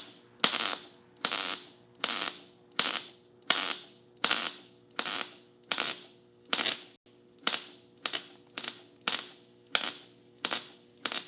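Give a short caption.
MIG welder stitch-welding a butt joint on sheet metal in short trigger pulls.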